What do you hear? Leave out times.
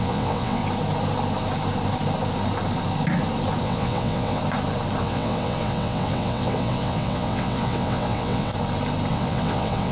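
Water simmering in a saucepan, a steady bubbling hiss, with a few small clicks and crinkles as instant-soup sachets are handled and torn open.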